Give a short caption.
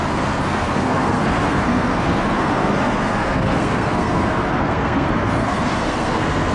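Steady rumble of an approaching DF4B diesel locomotive's engine, mixed with road traffic noise.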